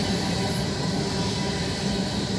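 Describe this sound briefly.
Freight cars of a BNSF manifest train rolling past close by: a steady, loud rumble of steel wheels on rail.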